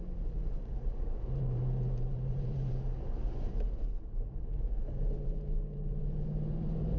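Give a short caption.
Mercedes-Benz SLK 55 AMG's V8 engine pulling on a wet road.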